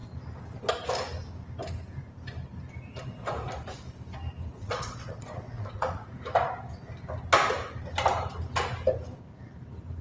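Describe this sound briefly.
Irregular clicks and knocks of hard plastic parts and a screwdriver being handled while a plastic holding piece is fitted over the evaporator coil of a split air conditioner's indoor unit.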